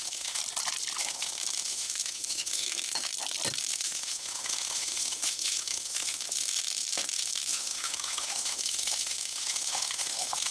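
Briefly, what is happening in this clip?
Water gushing steadily from an outdoor standpipe tap onto concrete while metal pots and bowls are rinsed under it, with scattered sharp clinks of metal.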